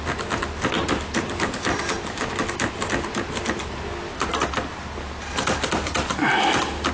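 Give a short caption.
Keys tapped on a Samsung laptop's built-in keyboard, typing a password in irregular clicks.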